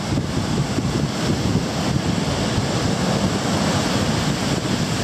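Heavy surf from a rough sea, waves breaking and washing up the beach in a steady roar, with wind buffeting the microphone.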